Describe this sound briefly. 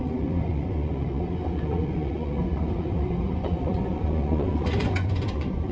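Hiroshima Electric Railway 1900-series tram (a former Kyoto City Tram car) running along the line: a steady low rumble of the car on the rails.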